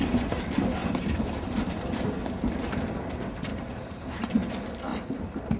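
A platform tennis rally: irregular sharp knocks of the ball on the paddles and the court, mixed with the players' footsteps.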